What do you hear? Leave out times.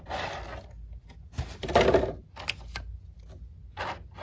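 Cardboard box and clear plastic tray of a model airplane being handled and pulled apart: a few rustles and scrapes.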